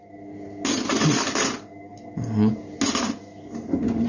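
Metal cutlery clinking and rattling in a kitchen drawer organiser as a hand rummages through spoons, forks and knives, in several short bursts of clatter.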